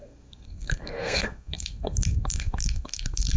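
Close-miked wet mouth sounds on a Blue Yeti microphone: rapid tongue clicks, smacks and licks right at the grille. They start about half a second in, after a near-quiet pause.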